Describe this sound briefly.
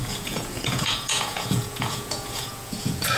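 A few small metallic clinks as a propane cylinder valve is handled.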